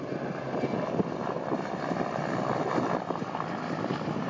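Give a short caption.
Mil Mi-24 Hind helicopter's twin turboshaft engines and main rotor on a low pass.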